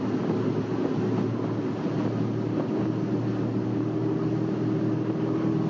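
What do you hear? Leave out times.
Triple Mercury 600 hp V12 Verado outboards running steadily at high rpm near wide-open throttle, with water and wind rushing past the hull. The engine drone climbs slightly as the engines pull from about 5,100 toward 6,100 rpm.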